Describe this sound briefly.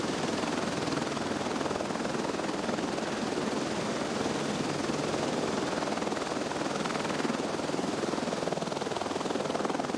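Rotor and turbine noise of an MV-22 Osprey tiltrotor turning its proprotors on deck together with a large helicopter lifting off and hovering close by: a loud, steady whir with rapid blade chop.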